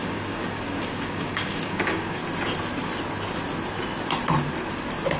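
Light, irregular clicks and taps from handling a small homemade lamp, with a clear plastic cover being pressed onto its black box. The loudest click comes about four and a half seconds in.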